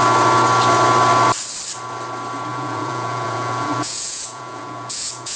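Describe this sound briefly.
Mill-drill spindle motor running with a steady hum and whine while a two-flute end mill is fed down into a cast-iron lathe saddle to cut an oil hole. Short sharp bursts of hiss break in several times.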